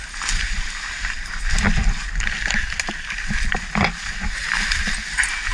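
People and dogs walking through tall grass and brush: a steady swishing and rustling with many scattered light knocks and snaps, over a constant low rumble.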